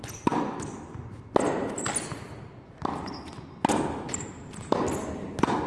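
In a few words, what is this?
tennis ball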